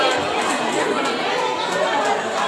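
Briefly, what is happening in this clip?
A crowd of young people chattering, with many voices overlapping and no single speaker clear, broken by scattered light clicks.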